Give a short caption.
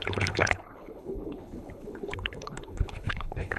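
Water and air bubbles churning around a camera plunged underwater.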